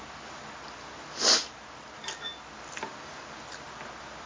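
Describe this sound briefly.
Eating at the table.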